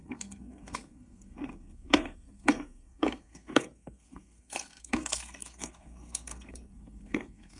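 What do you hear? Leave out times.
A person biting into a lump of white chalk.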